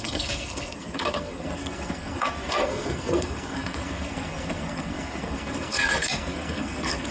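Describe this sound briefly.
Steel cookware and utensils clanking: pot lids, bowls and a spatula knocking and clinking now and then.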